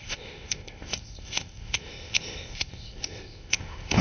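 Hand shears snipping grass: a run of sharp, crisp cuts at a steady pace of about two to three a second.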